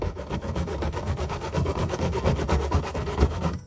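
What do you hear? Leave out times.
Peeled sweet cassava root rubbed quickly up and down a flat stainless-steel hand grater resting in a steel bowl.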